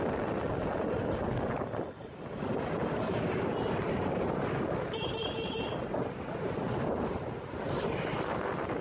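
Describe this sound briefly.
Wind buffeting the microphone on a moving motorcycle, with the bike's engine and road noise running underneath.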